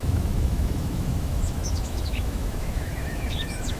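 Outdoor background noise with a steady low rumble, starting abruptly from silence a quarter second in, with a few short bird chirps in the middle and near the end.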